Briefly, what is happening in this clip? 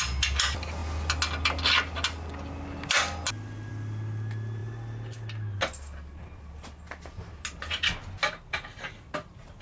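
Metal clanks, knocks and rattles of a QuikRStuff Mach 2 hitch-mounted bike rack being slid into the trailer hitch receiver and handled.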